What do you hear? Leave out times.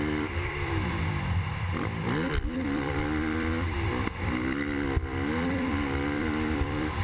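Suzuki LTR450 sport quad's single-cylinder four-stroke engine revving up and dropping back again and again as it is ridden hard around a dirt track, with a steady rush of wind noise.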